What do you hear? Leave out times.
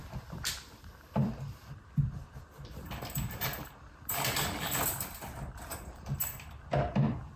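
Cloth wiping a wooden interior door.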